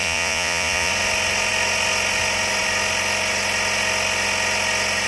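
Tankless onboard air compressor running steadily with a whining hum as it pumps up Air Lift Load Lifter 5000 helper air bags under a loaded truck, raising the sagging rear suspension.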